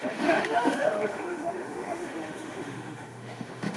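Indistinct chatter of a group of people talking among themselves, loudest in the first second or so.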